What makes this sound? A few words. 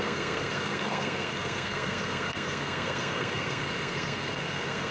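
ambient noise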